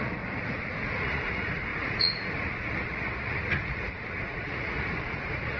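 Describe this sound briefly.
Steady running noise inside a moving R160B subway car: the wheels on the rails and the car in motion.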